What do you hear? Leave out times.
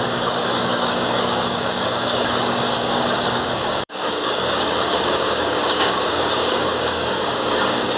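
Steady rush of water and low pump hum from running aquarium filters and air pumps.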